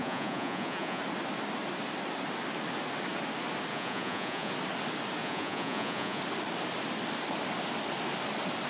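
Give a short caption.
Ocean surf on a flat sandy beach: low waves breaking and washing up the sand in a steady, unbroken rush.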